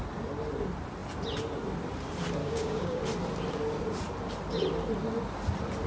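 Domestic pigeons cooing: low, repeated coos that come and go, faint.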